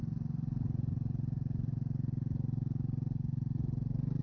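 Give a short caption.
Single-cylinder four-stroke GY6 150cc scooter engine of a 2007 Jonway moped, running under way with a loud exhaust; its muffler has had washers fitted to make it louder. It runs steadily.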